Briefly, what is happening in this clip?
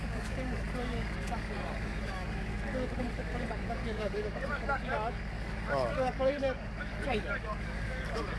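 Volvo BV 202 tracked vehicle's four-cylinder petrol engine running steadily at a low, even hum.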